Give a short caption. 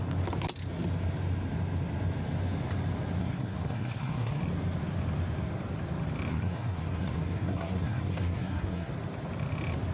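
Suzuki Mehran's small three-cylinder petrol engine running steadily with the accelerator pedal held down, a constant low drone heard from inside the cabin.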